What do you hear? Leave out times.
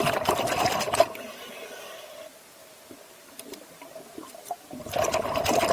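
A scuba diver breathing underwater.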